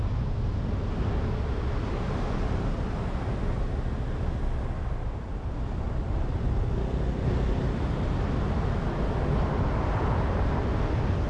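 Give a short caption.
Car driving along a city road: a steady low rumble of road and wind noise.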